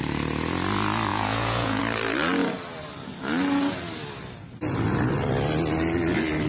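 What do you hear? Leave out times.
Off-road engines revving hard, the pitch climbing and falling again and again with the throttle. First comes quad-bike engines on sand dunes.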